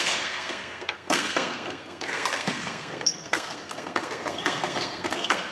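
Ball hockey play: a rapid, irregular run of sharp knocks and clacks of sticks, ball and boards, with a brief high squeak about three seconds in.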